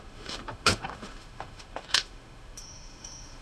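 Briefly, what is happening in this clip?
Hand pop-rivet gun clacking as its handles are pumped, each squeeze pulling the mandrel of an aluminum blind rivet and spreading the rivet behind the hole.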